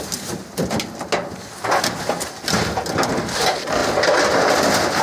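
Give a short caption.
A white sheet-metal appliance being heaved and slid into a pickup bed already piled with scrap metal.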